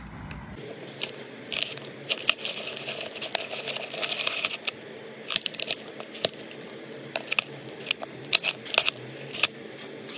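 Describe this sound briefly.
A spiked-drum grater shredding chunks of coconut and fresh dates. Frequent sharp clicks and clatters as the pieces knock and scrape against the turning teeth and the hopper, over a steady hum.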